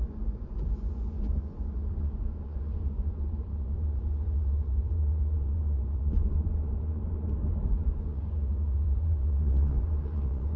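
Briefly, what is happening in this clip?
Road noise heard inside a moving car's cabin on a wet road.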